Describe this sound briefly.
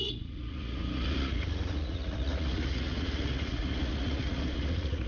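Motorcycle engine running at low road speed.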